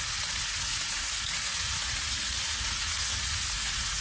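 Hot oil sizzling and crackling steadily in a frying pan around sautéed garlic-ginger paste and heaps of ground spices, with one small click about one and a half seconds in.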